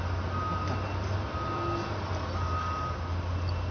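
Vehicle reversing alarm sounding three even beeps about a second apart, over a steady low engine hum.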